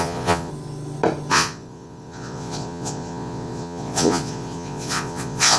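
Brown eggs being cracked by hand and broken open over a glass bowl: several sharp cracks of shell spread through, a quick cluster near the end, with the wet sound of the contents dropping in. A steady low hum runs underneath.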